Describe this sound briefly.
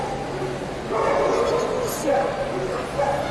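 Dogs barking and yipping amid indistinct crowd chatter in a large hall, over a steady low hum.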